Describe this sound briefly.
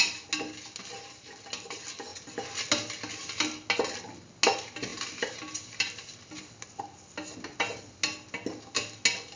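A spatula scraping and knocking irregularly against a stainless steel pan as sliced onions and dried red chillies are stirred, with food sizzling as it fries in a little oil.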